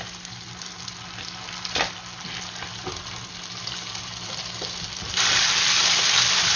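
Butter sizzling in a pan of hot melted sugar (caramel) as it melts into it, faint crackling at first with a few light taps, then a sudden loud, steady sizzle about five and a half seconds in as the mixture foams up and is stirred with a wooden spatula.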